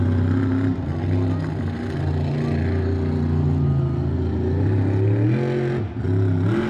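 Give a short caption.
Monster truck engine revving hard, its pitch rising and falling again and again as the truck accelerates and slows.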